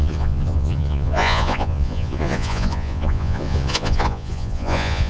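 Wind buffeting the microphone in a steady low rumble, over lake water lapping at the boat, with a few splashes and knocks as a musky is handled in the landing net at the gunwale.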